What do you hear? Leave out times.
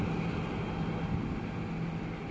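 Siemens Desiro diesel multiple unit running steadily while shunting.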